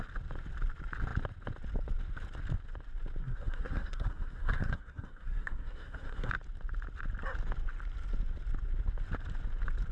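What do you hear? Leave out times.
Wind buffeting the microphone of a camera on a mountain bike riding over a gravel track, with the tyres crunching on loose stones and frequent knocks and rattles as the bike jolts over bumps.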